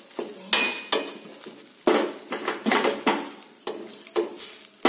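Wooden spatula stirring and scraping frying spice paste around a stainless steel pan, with irregular knocks against the pan and a light sizzle.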